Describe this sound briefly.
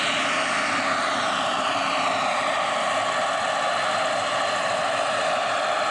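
Turbine-powered scale R/C helicopter (Bell 429 GlobalRanger model) running at flight power, with a steady turbine whine and main-rotor noise as it lifts off the grass into a low hover.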